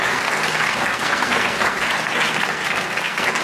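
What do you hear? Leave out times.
Theatre audience and performers applauding: steady, dense clapping.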